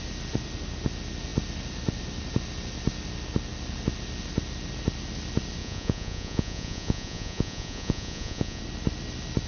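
Steady hiss and low hum with a faint click repeating evenly about twice a second: background noise on a transfer of silent home-movie film.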